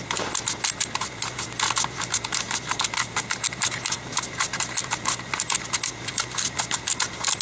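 Xiaomi Giiker smart Rubik's cube's magnetic plastic layers clicking as they are twisted in quick succession: rapid, irregular clicks, several a second.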